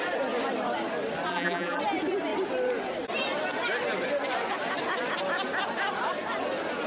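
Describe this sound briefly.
Crowd chatter: many people talking at once at a steady level, with no single voice standing out.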